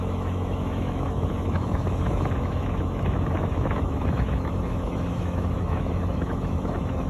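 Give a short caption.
Small motor scooter engine running on the move, its note shifting a few times with speed, under heavy wind rumble on the microphone.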